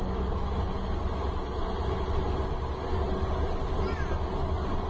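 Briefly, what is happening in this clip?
Scania K310 coach's diesel engine heard from inside the passenger cabin.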